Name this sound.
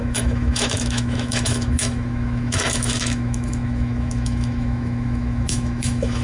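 LEGO pieces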